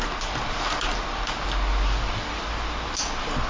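Spoon tapping and scraping against a ceramic bowl while soy-sauce seasoning is stirred, a scatter of light irregular clicks with a sharper tap near the end.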